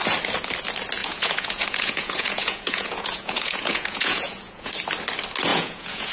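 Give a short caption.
Clear plastic packaging bag crinkling and crackling as hands handle and open it and pull a folded fabric curtain out, with irregular sharp crackles throughout.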